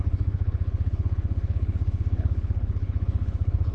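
An engine idling with a steady, fast, low putter that starts a moment in and holds an even rhythm.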